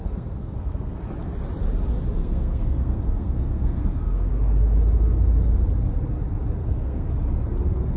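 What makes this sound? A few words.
engine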